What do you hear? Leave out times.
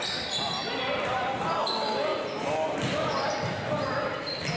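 Basketball game in a gymnasium: the ball dribbling on the hardwood floor, short high-pitched sneaker squeaks, and indistinct shouting from players and spectators, all echoing in the large hall.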